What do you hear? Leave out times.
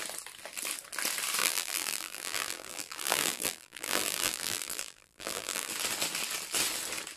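Clear plastic bag crinkling as hands turn and squeeze it, the packaging of a bundle of diamond-painting drill packets, in a near-continuous run with a few brief pauses.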